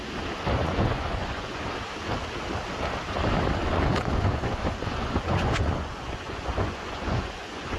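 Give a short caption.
Hurricane Ian's storm wind and rain.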